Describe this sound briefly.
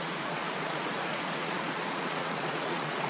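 Steady rush of stream water flowing over a shallow riffle.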